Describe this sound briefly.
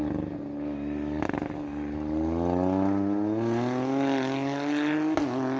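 Racing car engine under hard acceleration, its pitch climbing and dropping back at each upshift, several times over.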